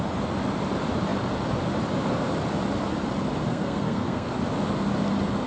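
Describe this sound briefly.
A small motorboat's engine giving a low, steady hum, heard across open water under steady wind and water noise.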